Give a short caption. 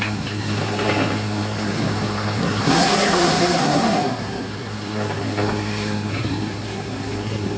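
A wood lathe running with a tool cutting into the spinning wooden vessel, a steady motor hum under the noise of the cut.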